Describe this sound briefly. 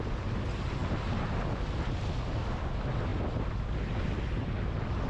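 A boat running at speed: steady wind buffeting the microphone over the rush of the wake, with the Yamaha 200 outboard running underneath.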